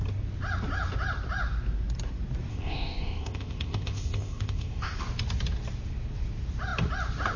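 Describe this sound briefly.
Computer keyboard typing, scattered key clicks.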